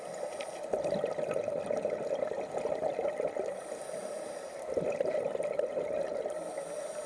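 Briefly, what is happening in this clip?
Scuba diver breathing through a regulator, heard underwater.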